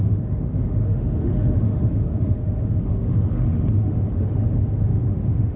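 Boeing 737 jet engines at takeoff thrust during the takeoff roll, heard from inside the cabin: a loud, steady, low rumble with a faint steady hum above it.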